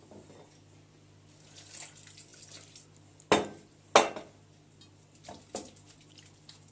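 Wire whisk stirring a flour-and-water batter in a stainless steel bowl, with light clinks against the metal. About three and a half seconds in come two sharp, loud knocks about half a second apart.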